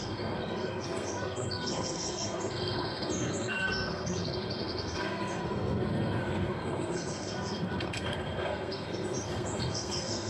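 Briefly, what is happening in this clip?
Small birds chirping in quick repeated bursts throughout, over a steady low background hum.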